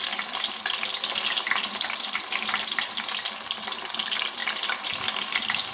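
Batter-coated fish pieces deep-frying in hot oil in a kadhai: a steady sizzle with dense, fine crackling, as the second side of the fish cooks after being turned.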